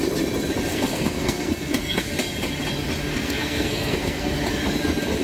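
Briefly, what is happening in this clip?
Freight train tank cars rolling past close by.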